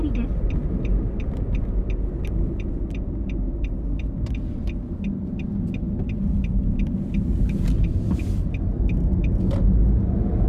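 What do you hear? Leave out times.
Car cabin noise, a steady low rumble of engine and tyres while driving.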